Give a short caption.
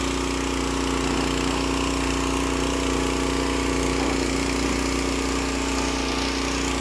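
Pressure washer running steadily, a constant motor drone with the hiss of the high-pressure spray on top.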